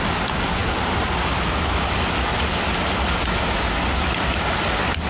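Steady rush of river water pouring over a weir, with a few light clicks from the plastic camera housing being handled; the sharpest click comes just before the end.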